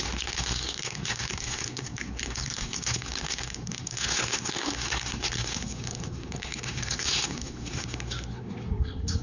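Clear plastic packaging bag crinkling and rustling as it is handled, in a dense run of sharp crackles that tapers off about eight and a half seconds in.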